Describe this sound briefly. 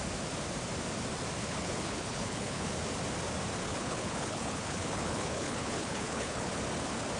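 Whitewater rapids of a mountain creek rushing over rocks through a narrow canyon just above a waterfall: a loud, steady whoosh of water.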